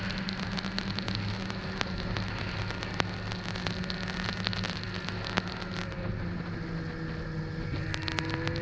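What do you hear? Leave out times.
Snowmobile engine running under way, with a crackle of noise over it throughout.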